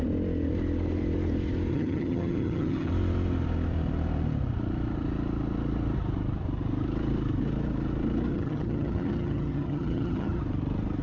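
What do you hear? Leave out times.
KTM dirt bike engine running steadily as the bike is ridden along a dirt trail.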